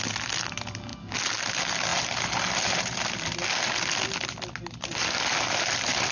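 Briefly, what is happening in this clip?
Packaging of hair-extension bundles crinkling and rustling as they are handled, in several bouts with short breaks.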